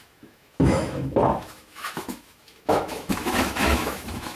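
A heavy metal lathe part set down with a sudden clunk about a second in and a lighter knock just after, then cardboard packaging rustling and scraping from about three seconds in as hands dig through the box.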